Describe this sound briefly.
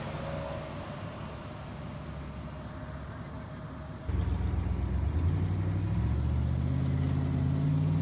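Diesel fire trucks driving past one after another.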